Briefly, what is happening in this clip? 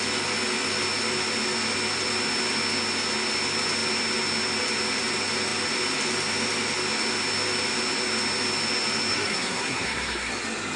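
Oster stand mixer's motor running at high speed, its beater whipping wet batter in a stainless steel bowl.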